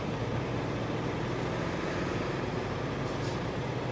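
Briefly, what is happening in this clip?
Steady vehicle engine and road noise from freeway traffic and emergency vehicles.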